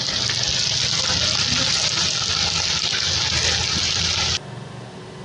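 Potato sticks deep-frying in hot oil in a kadai: a steady hiss with fine crackles that stops abruptly about four and a half seconds in.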